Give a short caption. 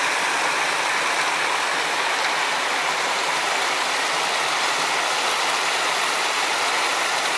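Small mountain stream spilling over rocks into a pool: a steady rush of splashing water that starts and cuts off suddenly.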